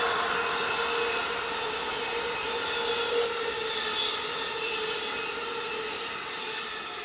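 Amtrak passenger train led by an ACS-64 electric locomotive passing at speed: the rush and rumble of the passenger cars going by, with a steady tone running through it. The sound slowly fades toward the end as the train moves away.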